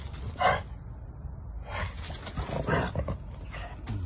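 Bully-breed dog giving a few short vocal sounds, the loudest about half a second in and two more in the second half, over a low steady rumble.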